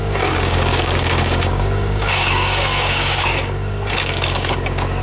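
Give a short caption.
Small 25-hp tractor engine driving the hydraulics of a homemade single-grip harvester head, its pitch sagging and recovering under load. Four loud stretches of the head's chain saw cutting.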